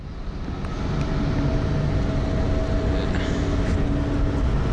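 Rooftop air-handling and cooling machinery running with a steady drone and a held hum, fading in over the first couple of seconds, with a few light clicks.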